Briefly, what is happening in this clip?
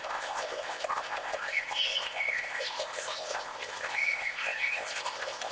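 Stream of water rushing over rocks.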